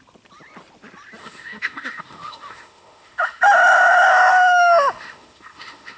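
A rooster crows once, a single long held call starting about three seconds in and falling away at its end. Fainter short bird calls come before it.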